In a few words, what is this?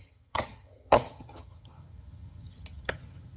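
thunks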